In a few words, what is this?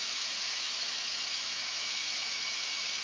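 recording hiss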